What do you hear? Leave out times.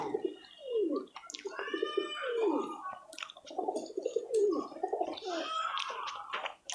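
Pigeons cooing over and over in low swooping calls.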